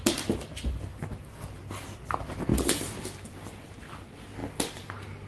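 A mini chihuahua and an American Staffordshire terrier scuffling over a stuffed toy: paws scrabbling on a sheet and floor, rustling and a few sharp knocks, with a short falling squeal near the middle.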